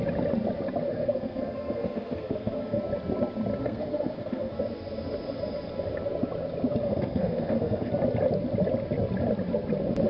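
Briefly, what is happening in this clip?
Steady underwater gurgling and bubbling picked up by a camera below the surface of a cenote, a continuous muffled wash of water noise.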